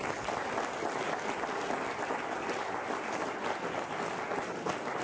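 Audience applauding, with steady clapping from many hands.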